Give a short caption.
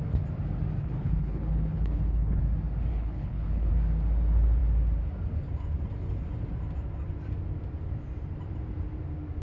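Shuttle bus running, heard from inside the cabin.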